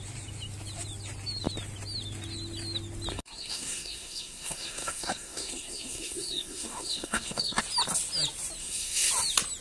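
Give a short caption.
A flock of baby chicks peeping: many quick, high chirps that fall in pitch, overlapping without pause, with occasional lower clucks from adult chickens and short taps.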